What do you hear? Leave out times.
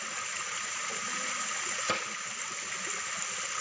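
Running water from a small forest stream, a steady rushing splash with a constant high-pitched drone over it. The sound jumps abruptly several times as one clip gives way to the next.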